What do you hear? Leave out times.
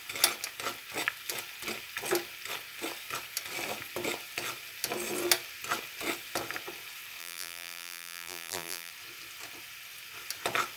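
A metal spoon stirring and scraping bubbling sugar in a black frying pan: frequent irregular clicks and scrapes of the spoon on the pan over a steady sizzle. The sugar is boiling down for caramel but has not yet browned.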